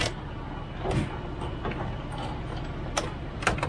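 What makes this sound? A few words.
switch panel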